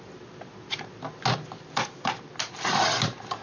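Fiskars sliding-blade paper trimmer cutting a strip of computer paper: light clicks and taps as the paper and blade carriage are handled, then a short swish about two and a half seconds in as the blade slides along the rail through the sheet.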